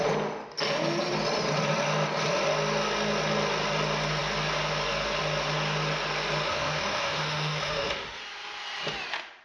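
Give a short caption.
Cordless drill with a glass-and-tile bit boring into ceramic wall tile, enlarging a pilot hole to anchor size.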